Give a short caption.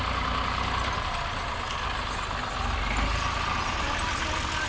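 Dewan tractor's diesel engine running as it hauls a loaded sugarcane trolley.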